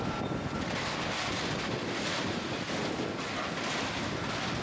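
A Cat skid steer's diesel engine working as it grips and carries a steel I-beam in its grapple bucket, heard within steady construction-site noise and wind on the microphone. A faint high whine comes and goes a few times.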